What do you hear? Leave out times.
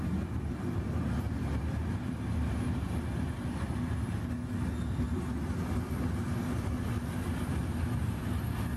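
Freight train of covered sliding-wall wagons rolling past close by: a loud, steady noise of steel wheels on rails that does not let up.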